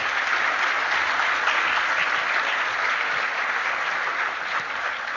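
Audience applauding, dying away gradually toward the end.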